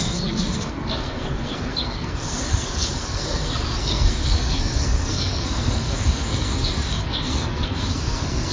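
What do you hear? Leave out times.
Aerosol spray paint can hissing as white paint is sprayed onto a brick wall.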